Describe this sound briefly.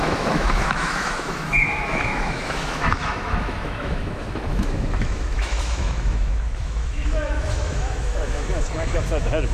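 Hockey skates scraping and gliding on rink ice, heard from a helmet-mounted camera.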